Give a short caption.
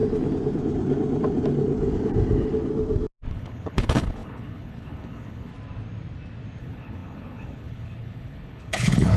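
Predator 670cc V-twin engine on a stump grinder running loud; after a break.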